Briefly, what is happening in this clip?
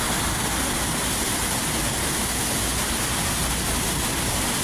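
Steady, loud rush of water from a FlowRider surf simulator, with pumped water pouring continuously in a thin sheet up the padded wave ramp.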